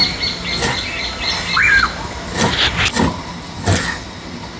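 A bird calling twice, each a short call that rises and falls in pitch, over a faint high steady tone. A few sharp clicks or knocks come a little after the second call.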